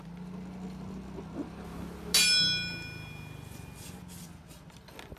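A single metallic clang about two seconds in: something metal is struck once and rings on, its high tones dying away over about a second and a half.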